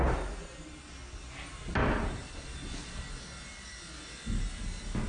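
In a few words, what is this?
wardrobe door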